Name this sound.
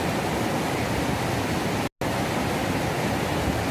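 waterfall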